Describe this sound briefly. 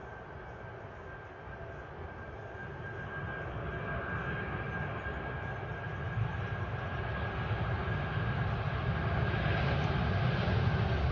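Boeing 777-300 jet engines.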